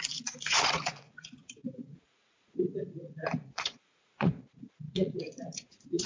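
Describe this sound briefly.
Hockey card pack wrappers being torn open and crinkled.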